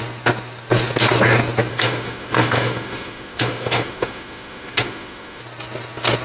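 Scattered plastic clicks and knocks from a Compaq CQ41 laptop's casing and display being handled and shifted during disassembly, about a dozen irregular taps with the loudest a little over half a second in, over a faint steady low hum.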